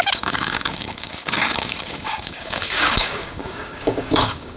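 Packing tape on a cardboard box being slit with a knife and ripped open, a loud rip at the start, then cardboard flaps and plastic wrap rustling and scraping as the box is opened, with another sharp rip about four seconds in.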